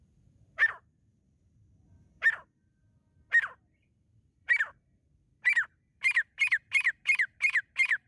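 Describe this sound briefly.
Grey francolin (teetar) calling.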